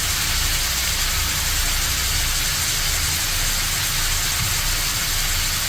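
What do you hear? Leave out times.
Ground beef frying in a pan, a steady sizzling hiss.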